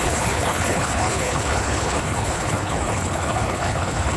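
Steady low rumble of an idling vehicle engine under outdoor background noise, with no sudden sounds.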